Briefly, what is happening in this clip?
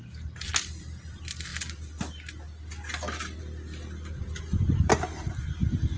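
Scattered light clinks and knocks of cooking pots, bowls and a lid being handled.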